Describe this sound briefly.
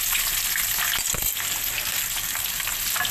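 Milkfish frying in hot oil in a nonstick wok: a steady high sizzle, with a few sharp clicks of the tongs and spatula against the pan as the fish is turned and lifted.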